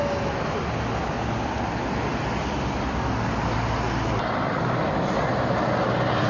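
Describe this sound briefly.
Motorcade vehicles and traffic passing along a city street.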